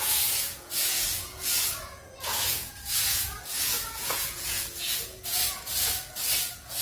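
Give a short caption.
Broom sweeping dirt and debris on bare ground.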